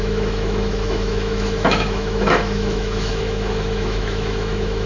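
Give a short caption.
Chicken and onions frying in a pan, stirred with a wooden spoon, over a steady hum. A few short knocks of the spoon against the pan and plate as sliced mushrooms are tipped in.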